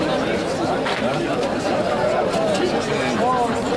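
Several overlapping voices talking and calling out at once around a rugby pitch. The voices are indistinct and no single one stands out.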